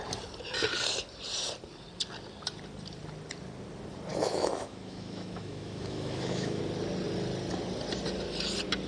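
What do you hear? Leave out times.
Eating noodle soup: short slurps and mouth sounds with a metal fork and spoon clicking against a ceramic bowl.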